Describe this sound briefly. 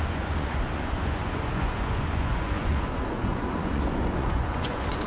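Steady rumbling noise of wind buffeting the microphone.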